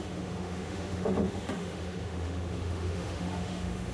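Steady low rumble of a lit gas stove burner under a steel pot of heating oil, with one brief knock about one and a half seconds in.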